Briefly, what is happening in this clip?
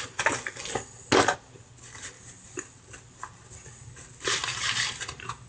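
Dry microwaved cornstarch chunks being handled and crushed in a foil pan: scattered crunchy crackles and rustles.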